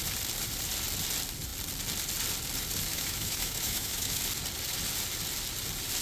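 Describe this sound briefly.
Heavy rain falling on a car's windshield and roof, heard from inside the moving car, with steady road and tyre noise underneath.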